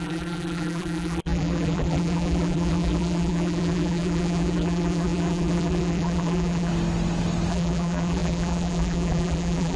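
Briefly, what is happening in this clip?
Chevy C10 pickup's engine and road noise at highway cruising speed, heard from inside the cab as a steady drone.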